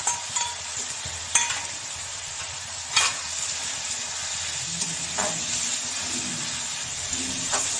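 Chopped capsicum, onion and tomato frying and sizzling in mustard oil in a metal kadai while being stirred, with metal utensils knocking against the pan about six times, loudest about three seconds in.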